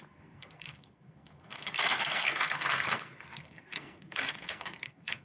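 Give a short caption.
Handling noise: irregular bursts of rustling and crinkling.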